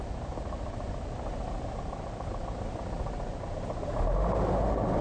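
GAZ-66 truck's engine running, faint at first and then clearly louder from about four seconds in as the truck comes closer through the undergrowth.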